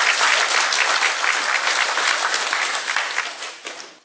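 Audience applauding, a dense crowd clapping that fades out shortly before the end.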